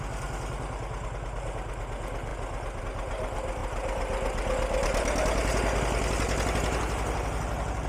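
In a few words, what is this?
tractor engine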